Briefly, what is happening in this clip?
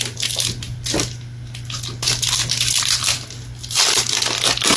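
Foil wrappers of Pokémon Trading Card Game booster packs crinkling and tearing as they are opened by hand.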